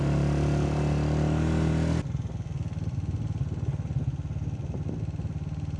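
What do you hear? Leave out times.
Motorcycle engine running steadily while riding a dirt track.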